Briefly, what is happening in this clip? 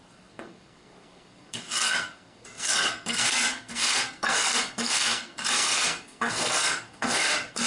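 A flat hand scraper rasping against plaster in repeated strokes. The strokes come in short runs with pauses.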